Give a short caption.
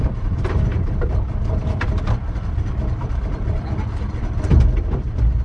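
A dorado is hauled into a panga. Scattered knocks sound on the boat.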